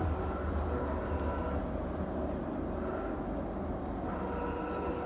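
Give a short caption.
London Underground Jubilee line train (1996 Tube Stock) running through a tunnel, heard from inside the carriage: a steady deep rumble of wheels on rail with noisy running.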